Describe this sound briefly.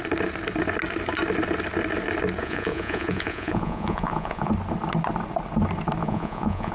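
Storm rain pattering and dripping, with many sharp drops tapping close by over a steady wash of rain; the sound changes abruptly several times.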